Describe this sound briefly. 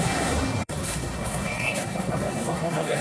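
Several people talking at once over steady street traffic noise.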